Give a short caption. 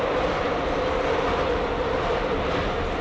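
A Budapest Metro line 3 train, a Soviet-built metro car, running through the tunnel and heard from inside the car.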